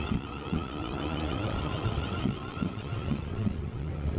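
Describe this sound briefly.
A South Western Railway Class 450 Desiro four-car electric multiple unit approaches and grows steadily louder, with a steady high whine over its rumble.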